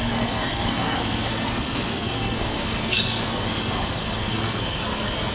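Steady low rumble of distant road traffic, with a bird repeating short high trills every second or two over it.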